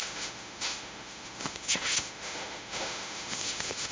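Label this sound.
foil wrapper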